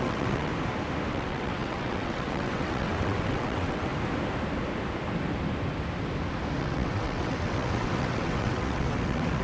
新月沙灣, 新竹縣竹北市 - At the beach
At the beach, Sound of the waves, Zoom H2n MS+XY
Hsinchu County, Taiwan, 21 September 2017, ~10:00